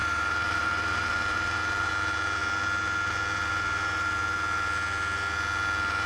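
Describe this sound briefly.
Paramotor engine and propeller running at a steady throttle in flight, with an even, unchanging drone and a strong high whine.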